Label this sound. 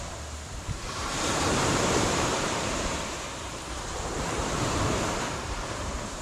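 sea waves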